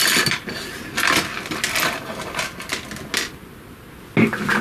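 Small parts, including black FR4 plates, nylon standoffs, nuts and bolts and rubber anti-vibration mounts, tipped out of a plastic parts bin onto a cutting mat. They clatter and rattle at first, then settle with scattered light clicks, and there is a louder knock near the end.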